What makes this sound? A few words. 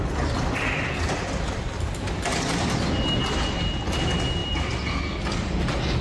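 footsteps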